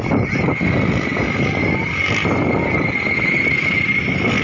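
Motocross dirt bike engines running loud and continuous, with a steady high whine held through most of it.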